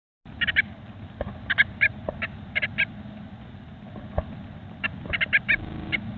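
Blue tits in a nest box making short, high cheeping calls in quick clusters of two to five notes, mixed with scratching and a few knocks as the adult shifts on the nest. It starts about half a second in, after silence.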